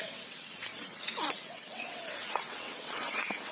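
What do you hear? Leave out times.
Steady high-pitched chirring of insects.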